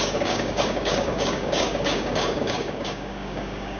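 Socket ratchet clicking in a quick, even run of about four clicks a second as a fuel-tank strap bolt is undone, stopping about three seconds in; one sharper click near the end.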